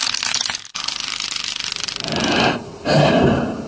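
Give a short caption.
Crackling, crinkling noise in irregular bursts, broken by short gaps.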